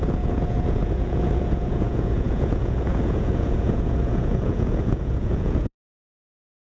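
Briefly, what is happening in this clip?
Wind and engine noise of a 2014 BMW R1200RT motorcycle riding at highway speed.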